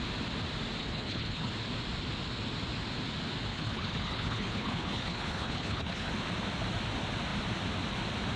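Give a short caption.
Waterfall rushing: a steady, even roar of falling water with no change in level.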